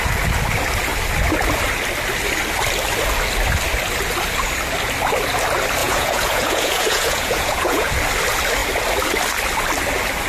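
River stream running steadily, with scattered brief clicks and a louder stretch about six and a half seconds in.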